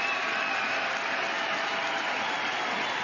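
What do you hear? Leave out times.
Large theatre audience applauding steadily and without a break, with a few voices calling out over it.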